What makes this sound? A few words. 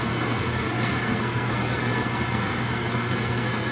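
gas furnace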